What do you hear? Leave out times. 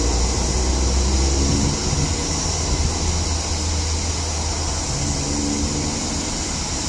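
A chorus of cicadas makes a steady, unbroken high buzz.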